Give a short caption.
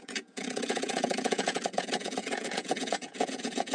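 Scattered knocks and clicks of a knife and a root vegetable on a wooden cutting board.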